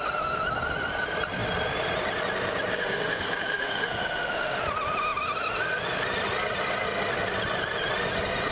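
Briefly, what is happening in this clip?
Traxxas Summit RC truck's electric motor and drivetrain whining, the pitch gliding up and down with the throttle, over a steady rushing noise.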